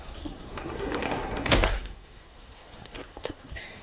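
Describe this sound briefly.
Picture book being handled and a page turned: scattered soft taps and clicks.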